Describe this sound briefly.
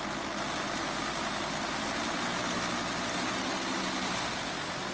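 2006 Mercedes Sprinter's five-cylinder diesel engine running in drive against the parking brake and lightly accelerated, its note building slowly.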